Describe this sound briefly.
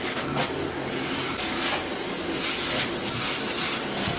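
Vacuum cleaner running steadily with its hose nozzle drawn over velvet upholstery, the suction noise broken by frequent short scratchy rubs as the nozzle moves across the fabric.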